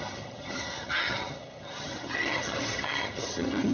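A person breathing hard, with four short, sharp breaths about a second apart.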